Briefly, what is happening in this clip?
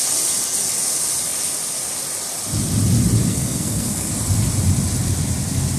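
Heavy rain pouring steadily in a thunderstorm.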